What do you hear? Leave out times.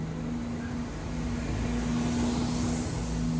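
Class 170 Turbostar diesel multiple unit running along the platform, its underfloor diesel engines giving a steady drone.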